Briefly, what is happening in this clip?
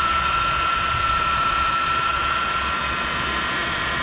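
Small battery-powered air mattress inflator running, blowing air into an airbed through its valve.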